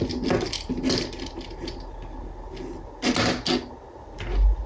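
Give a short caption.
Hobby knife working on a flat ribbon cable on a tabletop, splitting its wires apart: a few sharp clicks and scrapes of blade and handling.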